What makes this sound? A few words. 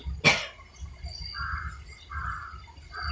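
cough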